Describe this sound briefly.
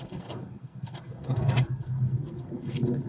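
A small knife cutting and scraping the peel of a green fruit: a run of close, sharp clicks and scrapes.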